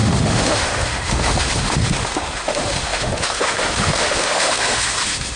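Dogs splashing through shallow water, with irregular splashes and sloshing.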